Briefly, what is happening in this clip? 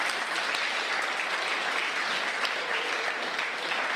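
Audience applause.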